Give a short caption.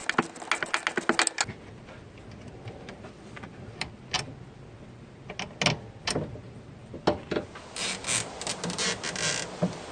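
Metal clicking and rattling as the shift cable end is unbolted from its bracket on a Polaris RZR 800 transmission.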